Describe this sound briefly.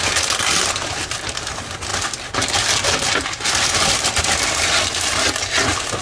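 Clear plastic bag crinkling and rustling in an irregular crackle as it is handled and the model kit's plastic sprues are pulled out of it.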